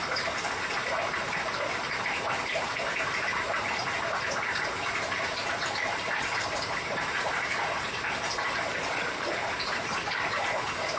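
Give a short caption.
Cat eating from a small bowl: a steady run of small, quick clicks and smacks of chewing.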